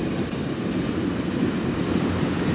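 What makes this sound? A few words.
steam train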